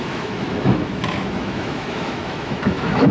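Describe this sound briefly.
Wind and rough seas rushing past a Leopard 45 sailing catamaran beating upwind into the waves.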